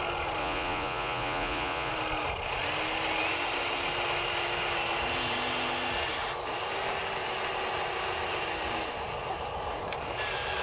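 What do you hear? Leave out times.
Huina RC excavator's small electric motors whining as the boom, arm and bucket work.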